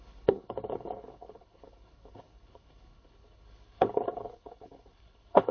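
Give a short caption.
Handling noises.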